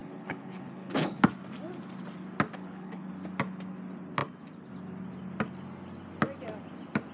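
A basketball bouncing on a paved driveway: a string of sharp bounces at uneven intervals, the loudest about one and a half seconds in, over a steady low hum.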